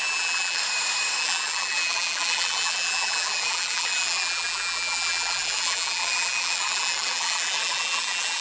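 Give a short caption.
Electric power polisher with a foam buffing pad whining at a steady high speed as it buffs polishing compound on a lacquered wood panel.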